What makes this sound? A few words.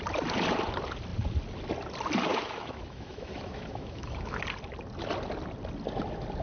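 water waves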